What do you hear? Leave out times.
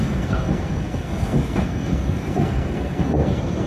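NYC Subway R32 train running along the track, heard from inside the car.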